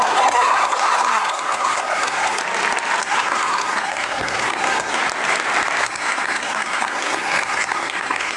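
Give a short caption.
Audience applause in an auditorium.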